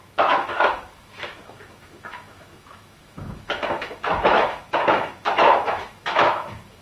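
A dog's paw scraping and knocking on a wooden Dog Twister puzzle board as it works the pieces to get at hidden treats. There are a few scrapes at first, then a quicker run of scrapes and knocks in the second half.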